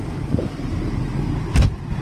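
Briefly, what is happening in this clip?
Pickup truck door: a sharp latch click as the door opens.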